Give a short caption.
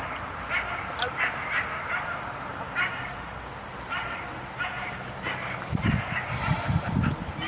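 Puppies yipping and giving short barks at intervals while playing in a group, some calls sliding quickly in pitch.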